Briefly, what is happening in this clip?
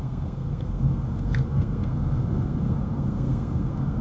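Road and engine noise heard from inside a moving car's cabin: a steady low rumble, with a couple of faint clicks.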